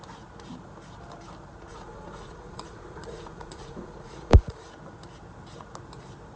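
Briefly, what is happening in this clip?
A vegetable peeler scraping the skin off a cucumber in many quick, faint strokes.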